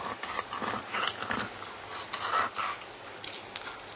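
Filleting knife cutting along a trout's backbone, making a run of short, irregular scrapes as the blade rides over the stiff rib bones.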